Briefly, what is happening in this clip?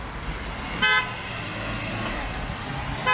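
Steady road-traffic noise, with a car horn giving two short toots.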